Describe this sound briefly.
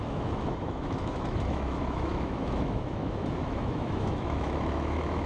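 Honda trail bike engine running along a rough dirt track, its note shifting up and down with the throttle, under steady wind rush on a helmet-mounted microphone.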